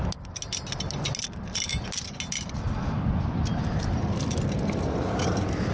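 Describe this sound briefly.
Aluminium climbing carabiners and gear on a harness rack jangling and clinking as a sling is clipped to protection, in several clusters of clinks.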